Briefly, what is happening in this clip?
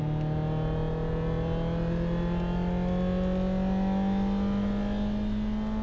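Citroën Saxo Cup race car engine heard from inside the cabin, running hard under load.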